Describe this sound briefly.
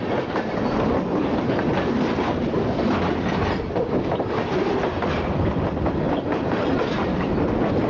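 Freight cars (tank cars and a covered hopper) rolling past at close range across a short timber railway bridge.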